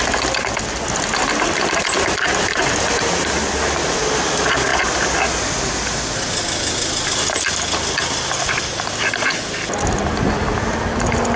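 Bicycle riding along a paved street: steady tyre and road noise with wind on the microphone, and scattered clicks and rattles from the bike. A lower rumble joins about nine and a half seconds in.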